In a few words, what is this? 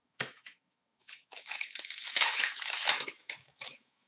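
card pack wrapper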